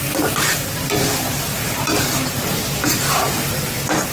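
A metal spatula scraping and knocking against the pan, in irregular strokes about once a second, as thick bottle gourd halwa is stirred and turned over a faint sizzle. The halwa has begun to release its ghee in its last stage of roasting.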